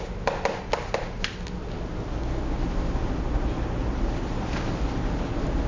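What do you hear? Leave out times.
Chalk tapping and clicking against a blackboard while writing.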